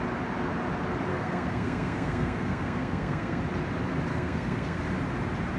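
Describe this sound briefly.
Montreal Metro rubber-tyred trains entering stations: a steady running rumble and hiss.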